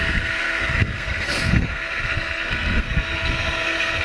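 Wedico scale RC Caterpillar 966 wheel loader working in snow: its electric motors and hydraulic pump give a steady whine. Gusty wind rumbles on the microphone.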